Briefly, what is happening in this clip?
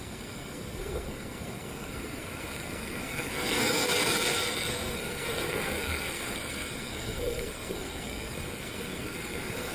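Small waves breaking and washing in over a rocky shoreline.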